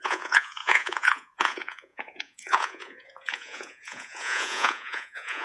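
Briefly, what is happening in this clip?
Close-up crunching and chewing of a passionfruit block ice coated in matcha powder, with irregular sharp cracks as the ice breaks between the teeth.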